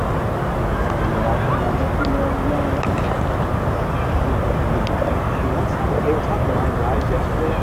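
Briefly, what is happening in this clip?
Outdoor ballfield ambience with faint, indistinct voices in the distance.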